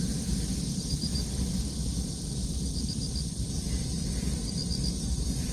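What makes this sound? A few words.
insect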